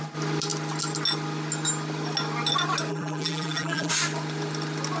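Scattered metallic clinks and light scraping as the camshaft is drawn out of a Kubota M9000 diesel engine block, steel on cast iron.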